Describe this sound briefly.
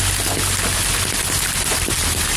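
Steady rain.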